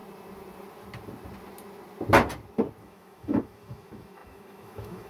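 Honeybees buzzing steadily around a honey extraction room, broken by three sharp knocks between about two and three and a half seconds in, the first the loudest, as wooden honeycomb frames are handled at a stainless steel honey extractor.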